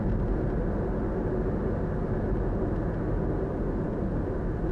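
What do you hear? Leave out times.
Steady tyre and road noise with the engine running, heard inside a car cruising on an expressway.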